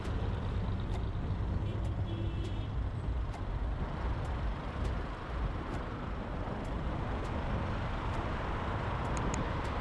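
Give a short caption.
Steady road traffic noise: car and truck engines running and tyres on the road, with a deep continuous rumble.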